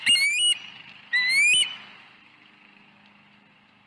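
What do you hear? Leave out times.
Osprey calling.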